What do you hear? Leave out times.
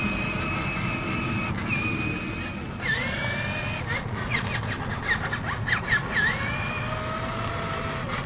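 High-pitched whine of a small battery-powered toy vehicle's electric motor. It rises in pitch as the motor spins up, holds steady, dips and spins up again several times.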